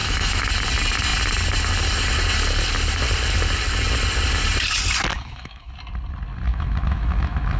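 A small fixed-wing drone's propeller engine runs at full power on a rail catapult, over heavy wind rumble on the microphone. About five seconds in, the catapult fires with a quick whoosh and a sharp bang as it launches the drone. After that the engine sound drops away and only wind rumble remains.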